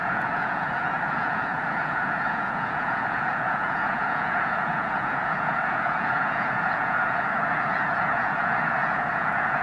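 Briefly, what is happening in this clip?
A huge flock of snow geese calling in flight overhead: a dense, unbroken chorus of countless overlapping calls, steady throughout.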